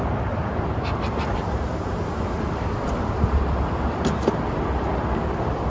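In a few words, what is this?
cordless drill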